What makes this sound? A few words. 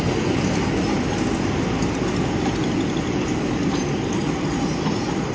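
toy train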